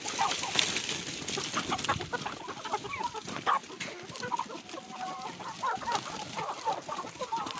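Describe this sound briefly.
A flock of young laying hens clucking continuously.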